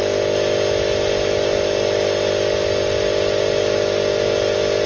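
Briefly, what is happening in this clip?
A motor running steadily with an unchanging hum.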